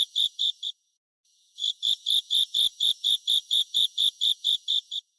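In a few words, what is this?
grasshopper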